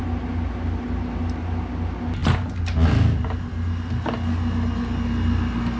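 A door knob turned and a door opened: a sharp click about two seconds in, a short rush just after, and a lighter click about a second later. A steady low hum runs underneath.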